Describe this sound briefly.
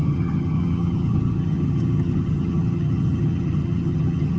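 Cabin noise inside a Boeing 777-300ER taxiing before take-off: its GE90 engines near idle and the cabin air give a steady low hum, with a few faint steady whines above it.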